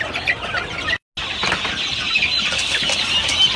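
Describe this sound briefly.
Flock of young Fayoumi chickens clucking and cheeping throughout.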